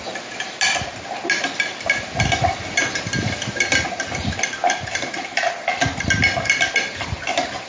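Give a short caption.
Metal spoon stirring salt into boiling water in a glass jar, clinking against the glass again and again, each strike leaving a short ringing tone, as the salt dissolves for a brine.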